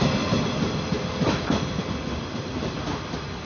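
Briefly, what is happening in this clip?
JR 415 series 100 electric multiple unit pulling out of the station, its wheels clacking irregularly over rail joints.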